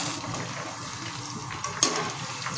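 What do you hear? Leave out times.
Okra pieces frying in hot oil in a kadai, a steady sizzle while they are scooped out with a wire skimmer.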